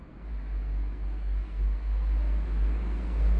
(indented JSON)
{
  "title": "五結鄉鎮安村, Yilan County - Below the railroad tracks",
  "date": "2014-07-27 14:04:00",
  "description": "Below the railroad tracks, Hot weather, Traffic Sound\nSony PCM D50+ Soundman OKM II",
  "latitude": "24.71",
  "longitude": "121.77",
  "altitude": "9",
  "timezone": "Asia/Taipei"
}